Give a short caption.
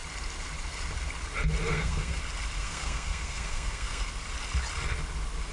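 Steady low rumble of wind and water on a camera mounted aboard a dragon boat.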